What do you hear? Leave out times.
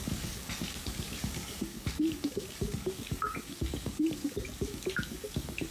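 Shower water running in a steady spray.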